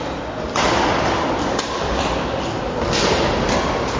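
Badminton play in a sports hall: a few sharp racket hits on the shuttlecock and thuds of players' feet on the court floor, over the echoing background din of the hall, which grows louder about a second in.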